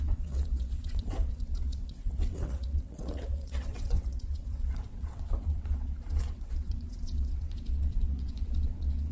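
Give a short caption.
Pet rat chewing and nibbling a piece of chicken salad held in its front paws: a run of small sharp clicks and soft crunches.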